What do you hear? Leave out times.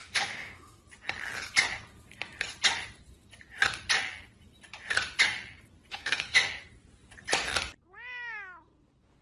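Cats in a string of short clips.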